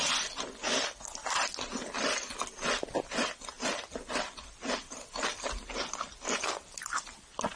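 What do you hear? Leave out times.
Close-miked chewing of a chocolate chip cookie sandwich: irregular crunchy, sticky mouth sounds that thin out as the mouthful is chewed down.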